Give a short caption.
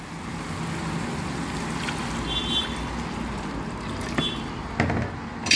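Metal ladle stirring chicken in an aluminium pot, scraping and clinking against the pot sides over a steady low background noise.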